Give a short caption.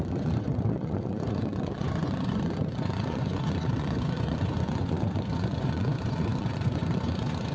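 A vehicle's engine running steadily while driving along a road, mixed with road and wind noise.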